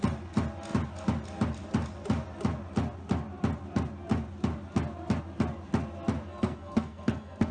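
A cheering-section drum beaten in a steady, even rhythm, about three beats a second, each beat with a low boom that drops in pitch.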